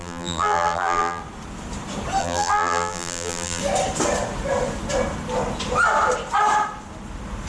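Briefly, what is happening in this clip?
A dog barking.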